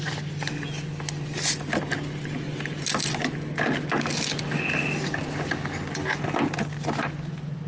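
Scattered metal clicks and light knocks from a clutch master cylinder and its hydraulic line being worked into position in a pickup's engine bay, over a steady low hum.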